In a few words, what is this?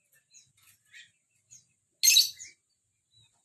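lovebird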